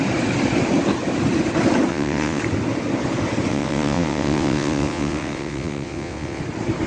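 Sea waves surging and breaking over shoreline rocks: a steady rush of surf that swells a little about one and a half seconds in and eases toward the end.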